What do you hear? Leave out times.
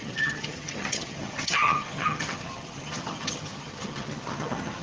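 Hailstones pelting the ground, roofs and window glass.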